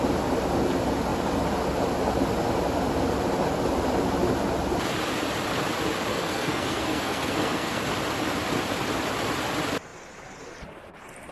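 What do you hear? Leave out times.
Running water from a small forest waterfall and a rocky mountain stream.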